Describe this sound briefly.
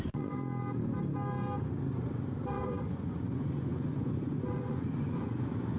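Many motorcycle engines running together in a moving pack, with horns honking several times.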